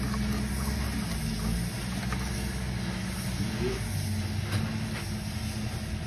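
A steady low mechanical drone with a few faint clicks and taps.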